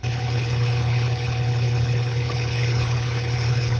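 Small belt-driven bench lathe's electric motor running with a steady hum. It starts abruptly about a quarter second in.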